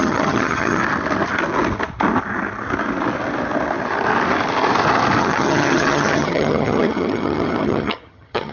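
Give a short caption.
Skateboard wheels rolling over rough bare rock, a continuous gritty rumble, with a few sharp clacks of the board. The sound breaks off abruptly a few times.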